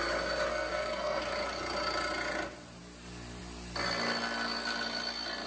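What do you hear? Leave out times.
Bench grinder wheel grinding the steel head of a metal-shaping body hammer, reshaping the face, with a ringing whine.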